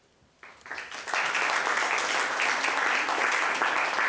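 Audience applauding. It starts about a second in and quickly builds to steady clapping.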